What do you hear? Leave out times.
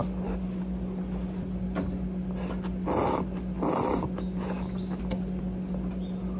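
Ramen noodles being slurped in a string of short, loud slurps over a steady low hum.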